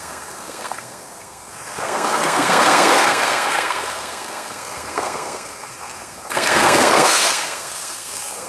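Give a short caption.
Ocean waves breaking and sliding up a beach.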